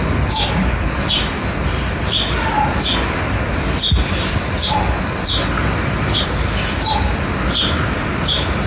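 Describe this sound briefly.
Small birds chirping, short high calls repeated on and off throughout.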